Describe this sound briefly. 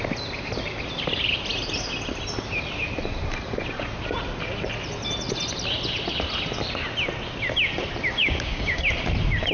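Several birds singing in woodland, a steady mix of short chirps and trills.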